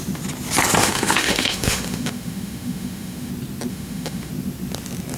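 Pages of a glossy magazine being turned by hand: a papery rustle with a few sharp crinkles about half a second in, lasting about a second, then only faint light taps of paper.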